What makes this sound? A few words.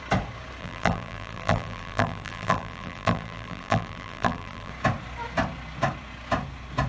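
garbage truck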